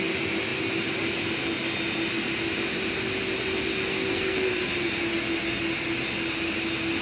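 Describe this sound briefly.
Several Samsung POWERbot R9350 robot vacuums running together on carpet: a steady whir of suction fans with a low hum that dips slightly in pitch a couple of times.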